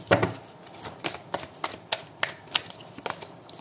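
A deck of oracle cards being handled: the cards shuffled and drawn, a string of quick, irregular clicks with one louder rustle about half a second in, and a card laid onto the spread near the end.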